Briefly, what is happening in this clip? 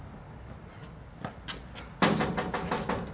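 Hand banging on a sheet-metal house door: a couple of light knocks.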